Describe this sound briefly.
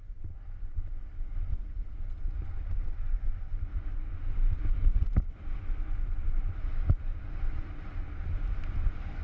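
Downhill mountain bike ridden fast down a dry dirt and gravel trail, heard through a helmet camera: wind buffeting the microphone under the rolling crunch and hiss of tyres on loose dirt, which grows stronger on the faster stretches, with occasional sharp knocks and rattles as the bike hits bumps and stones.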